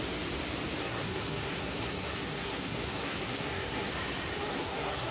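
Steady rush of water running down an indoor tube waterslide, with faint high pitched sounds about three and a half seconds in.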